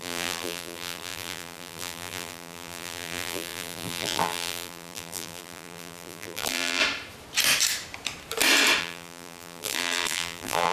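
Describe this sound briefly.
Staple gun firing staples through upholstery fabric into the seat cushion's wooden base.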